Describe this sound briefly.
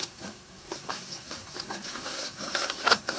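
A sheet of paper being folded by hand: irregular rustling, crinkling and short scrapes as fingers press and crease the folds.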